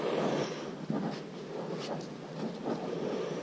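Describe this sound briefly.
Footsteps and rustling of people hiking along a muddy, leaf-covered forest trail: an uneven run of soft steps, scuffs and small knocks, with no steady beat.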